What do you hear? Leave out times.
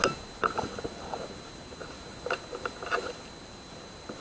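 Irregular sharp clicks and light knocks.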